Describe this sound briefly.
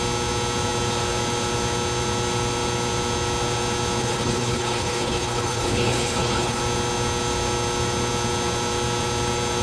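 Steady electrical mains hum with several constant whining tones over a hiss, and a few faint, brief sounds now and then.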